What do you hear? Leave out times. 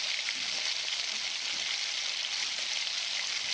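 Steady sizzling hiss of polao rice cooking in an aluminium pot on the stove, with faint scattered ticks as a spatula stirs it.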